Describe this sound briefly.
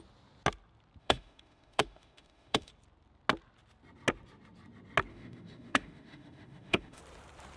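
Small axe chopping a point onto a wooden stake resting on a stump.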